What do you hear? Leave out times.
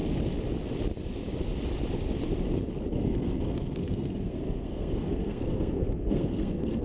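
Steady rush of wind buffeting the microphone of a camera mounted on a hang glider's wing in gliding flight.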